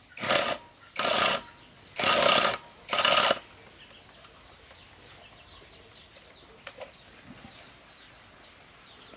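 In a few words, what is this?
impact wrench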